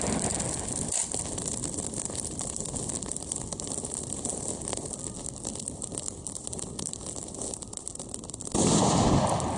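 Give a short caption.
Shots from an Uzkon LA887 lever-action 12-gauge shotgun, each a sharp report with a ringing echo.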